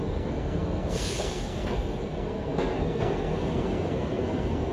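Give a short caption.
Pullman-Standard R46 subway train pulling out of the station.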